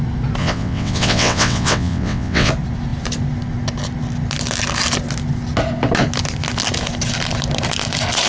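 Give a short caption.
Foil wrapper of a Panini Prizm baseball card pack crinkling as it is handled and torn open.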